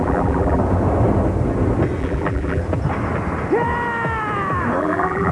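A steady, train-like rumble, then from about three and a half seconds in several pitched whines that slide mostly downward in pitch.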